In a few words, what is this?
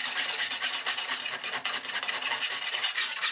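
metal file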